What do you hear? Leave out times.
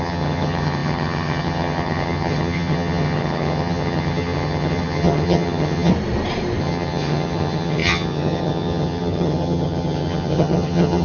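London Underground 1972 Stock train running, heard from inside the car: steady wheel and rail noise under a low hum, with a faint high whine that slowly falls in pitch.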